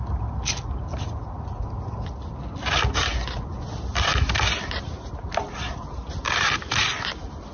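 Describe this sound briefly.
Kitchen knife cutting and slicing a raw onion on a paper plate: irregular sharp taps of the blade through the onion onto the plate, with scraping.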